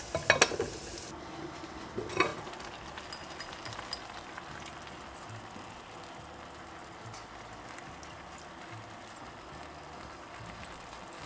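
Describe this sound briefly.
Pieces of food sizzling loudly in a hot oiled frying pan on a gas stove as they are turned with a spatula.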